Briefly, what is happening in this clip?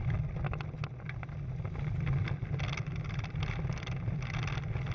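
Wind rumbling steadily on the microphone over the rush and splash of water along the hulls of a Prindle 16 catamaran sailing at speed.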